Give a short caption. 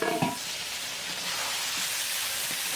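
Raw beef pieces sizzling in hot oil and spices in an iron karai, starting at once as the meat is tipped in, while a metal spatula stirs and scrapes with occasional clinks against the pan.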